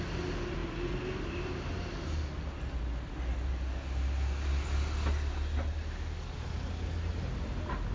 Soundscapes > Urban
Street Ambience, Chinatown, Bangkok, Thailand (Feb 22, 2019)
Street recording in Chinatown, Bangkok, on February 22, 2019. Captures the mix of traffic and lively energy.
ambience, Bangkok, Chinatown, street, Thailand, traffic, vendors